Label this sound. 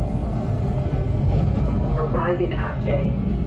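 subway train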